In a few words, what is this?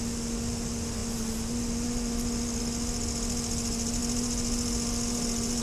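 bee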